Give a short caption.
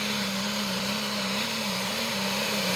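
John Deere super stock pulling tractor engine at full throttle hauling a weight-transfer sled.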